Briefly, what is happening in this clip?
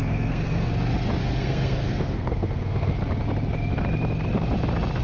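Indian Thunderstroke 116 49-degree V-twin on a bagger running at road speed, heard from the rider's seat.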